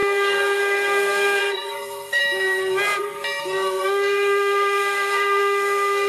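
Steam locomotive whistle on the Leviathan, a 4-4-0 steam engine, sounding long steady blasts with two short breaks a couple of seconds apart.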